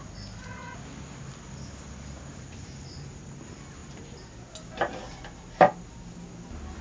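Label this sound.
knock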